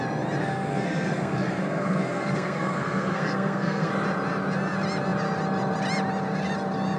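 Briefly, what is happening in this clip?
A nesting colony of gulls calling, many short honking calls overlapping continuously.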